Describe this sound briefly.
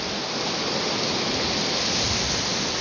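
Sea surf washing in among shoreline rocks.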